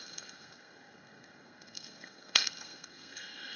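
An antler-tine pressure flaker snapping a flake off the edge of a stone flake: one sharp crack about two and a half seconds in, with a fainter click a little before it.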